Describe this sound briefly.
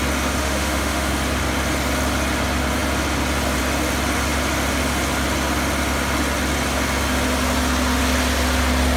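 Diesel engine of a Caterpillar crawler excavator running steadily while it digs and loads soil into a dump truck, its note swelling and easing now and then as it works.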